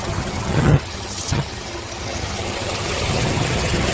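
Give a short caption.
Heavy rain falling steadily.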